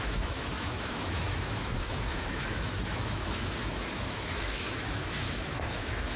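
Steady heavy rain, an even continuous hiss, with a single short tap about five and a half seconds in.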